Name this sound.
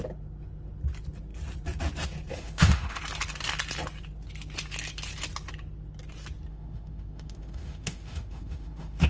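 onion skin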